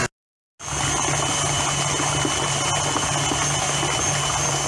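Electric stand mixer running steadily, its beater turning through chilled shrimp paste in a stainless steel bowl. The motor sound starts about a second in.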